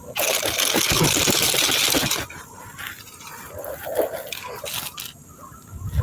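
A loud crunching, scraping noise lasts about two seconds, starting about half a second in. Softer scattered rustles and taps follow.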